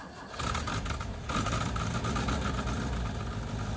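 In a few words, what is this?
van engine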